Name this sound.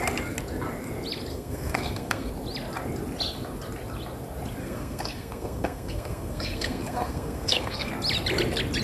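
songbird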